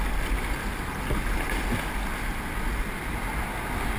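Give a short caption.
Canoe paddles dipping and pulling through river water, with water washing along the open canoe's hull.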